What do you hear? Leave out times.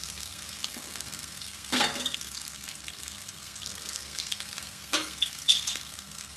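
Vegetable pakoras deep-frying in hot oil in a frying pan: a steady crackling sizzle.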